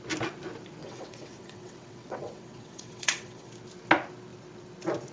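Thin kitchen knife cutting raw chicken on a plastic cutting board: about six separate taps and knocks of the blade and the meat against the board, the loudest about two-thirds of the way through. A faint steady hum underneath.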